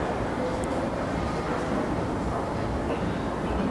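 Steady low rumbling background noise, with faint tones drifting in and out.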